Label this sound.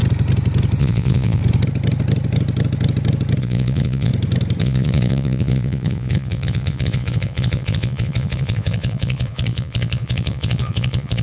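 motorcycle engine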